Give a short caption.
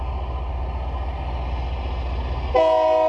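Loram rail grinder's horn sounding for a grade crossing.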